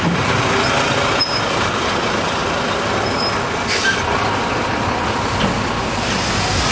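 Heavy tandem-axle dump truck driving past close by, its diesel engine running steadily, with a few brief high squeaks.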